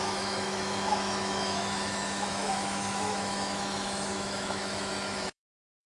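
Spindle of a 5-axis CNC woodworking centre machining solid wood: a steady machine tone under cutting noise. The sound cuts off abruptly about five and a half seconds in.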